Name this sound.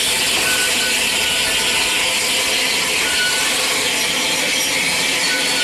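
steam locomotive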